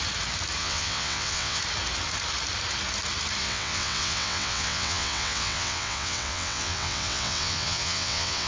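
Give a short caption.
N gauge model trains running on the layout's track: a steady rolling rumble of small wheels and motors.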